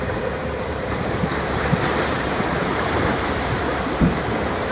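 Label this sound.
waves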